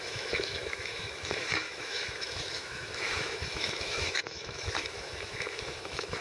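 Wind rumbling on the microphone, with three sharp clicks: one about a second in and two close together around four seconds in.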